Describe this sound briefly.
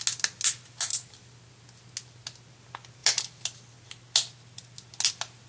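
Foil wrapper of a Pokémon booster pack crinkling and tearing in fits and starts as fingers pick at a stubborn seam. Scattered faint crackles.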